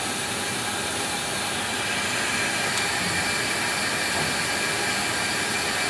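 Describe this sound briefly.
LPKF ProtoMat S62 circuit-board milling machine running steadily: a rush of air with a whine over it, which builds just as it begins.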